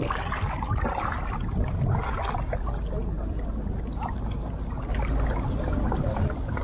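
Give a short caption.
Small waves lapping and washing against shoreline rocks.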